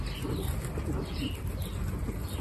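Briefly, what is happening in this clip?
Guinea pigs nibbling fresh grass, faint against a low steady rumble.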